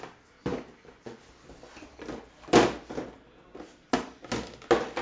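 Handling noise from card boxes and packaging: an uneven run of knocks, bumps and rustles, the loudest about three seconds in and again just before the end.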